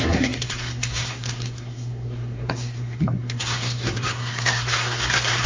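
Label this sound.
spoon scraping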